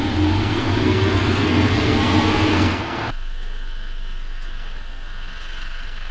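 Mercedes-Benz Unimog U 5023's four-cylinder diesel pulling under load with a rising whine as the truck wades through water, the wash of water against the wheels loud over it. About two and a half seconds in it cuts abruptly to a steadier, quieter engine run.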